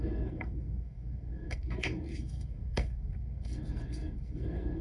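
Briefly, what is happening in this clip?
Plastic markers being handled, uncapped and set down on a tabletop: four sharp clicks.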